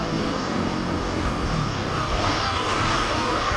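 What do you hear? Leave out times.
Mountain bike rattling and clattering over a rocky dirt track, with wind rushing over the microphone.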